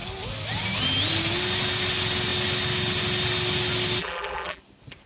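Cordless drill drilling into an aluminium gantry plate: the motor whine rises in steps as the trigger is squeezed, runs steady for about three seconds, drops briefly to a lower pitch and stops about four and a half seconds in. A few faint clicks follow.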